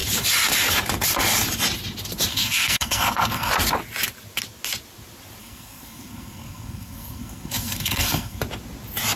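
Pages of a spiral-bound sketchbook being turned by hand: faint paper rustles and swishes in three spells, about half a second in, around two and a half to three and a half seconds in, and near the end, with a few light clicks.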